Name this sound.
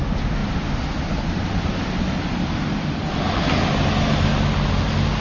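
boat engine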